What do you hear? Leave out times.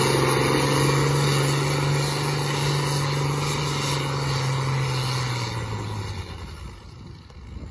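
New Holland TM120 tractor's diesel engine running hard at steady high revs while pulling a weight-transfer sled.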